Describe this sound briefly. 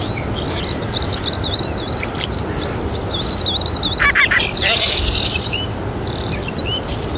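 Wading birds calling.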